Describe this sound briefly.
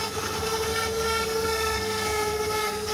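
CNC router spindle whining steadily as its small carving bit cuts a relief pattern into wood. The pitch wavers slightly up and down.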